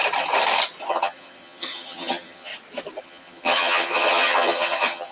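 Dry pieces of bark rustling and scraping in a stainless steel bowl as a gloved hand picks through them, in two bouts: one at the start lasting about a second, and another starting nearly four seconds in.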